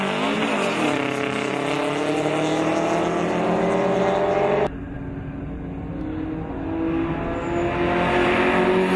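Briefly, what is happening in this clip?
Rally car engines at high revs, accelerating hard past trackside and running through the gears, the pitch climbing and dropping again and again. The sound shifts abruptly several times as one car gives way to the next.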